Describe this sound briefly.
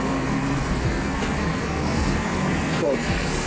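City street traffic.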